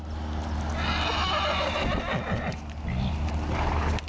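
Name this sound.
horse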